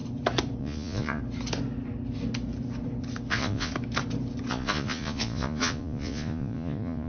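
A deck of tarot cards being shuffled by hand: a steady run of short, irregular card flicks and snaps, over a faint steady low hum.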